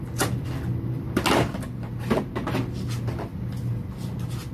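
Handling of a cardboard trading-card box: a few knocks and clicks, the loudest about one and a half seconds in, over a faint steady hum.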